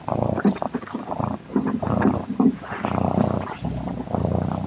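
Barn cat purring, picked up at close range by a small camera strapped around its neck.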